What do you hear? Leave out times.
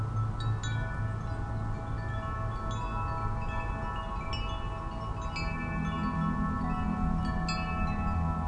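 Wind chimes ringing: many metal tones struck at irregular moments, in small flurries, each ringing on and overlapping the next, over a steady low rush of wind.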